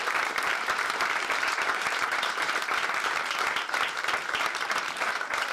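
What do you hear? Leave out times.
Theatre audience applauding.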